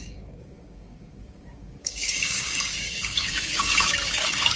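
Water poured into a stainless steel saucepan onto uncooked short-grain rice, a steady splashing stream that starts about two seconds in and stops abruptly just before the end.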